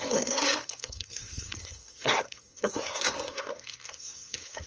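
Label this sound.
pouring water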